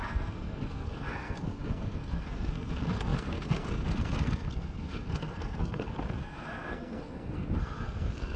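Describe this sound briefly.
Mountain bike (a Mongoose Teocali) descending fast on a rough dirt trail: wind buffets the camera microphone while the tyres rumble over the dirt and the bike rattles and clatters over the bumps, with the rider on the brakes.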